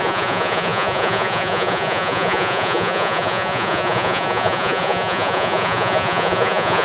Sec., Balian Rd., Xizhi Dist., New Taipei City - sound of water streams
sound of water streams, Binaural recordings, Sony PCM D50
New Taipei City, Taiwan